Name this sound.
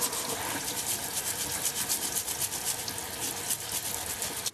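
water tap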